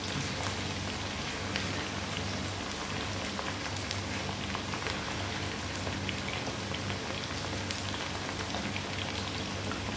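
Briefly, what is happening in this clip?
Potato wedges sizzling and crackling in hot oil in a frying pan, with small pops throughout.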